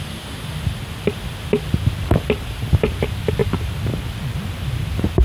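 Tongs clicking and tapping against the inside of a plastic bucket and the millipedes in it: a scattered run of light clicks, with one louder knock near the end.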